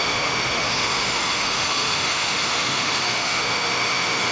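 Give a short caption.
Angle grinder shaping a small bronze piece that a drill clamped in a vise spins, lathe-fashion.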